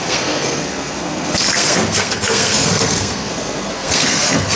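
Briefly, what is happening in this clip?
Vertical form-fill-seal packing machine running steadily.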